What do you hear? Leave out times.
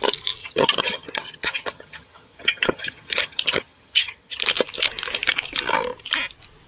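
Crinkling and crackling of plastic wrapping being pulled off a Pokémon card mini tin while it is pried open, in many short irregular crackles.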